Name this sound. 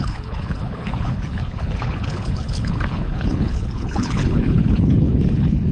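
wind noise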